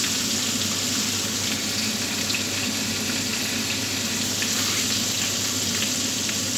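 Chicken frying in hot oil in a pan: a steady sizzle with scattered small crackles.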